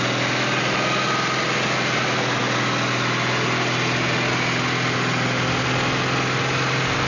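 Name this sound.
jeep engine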